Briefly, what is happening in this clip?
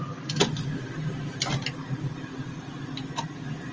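Kitchen handling noises: a few sharp clicks and knocks of dishes and a plastic bottle being handled, over a steady low hum.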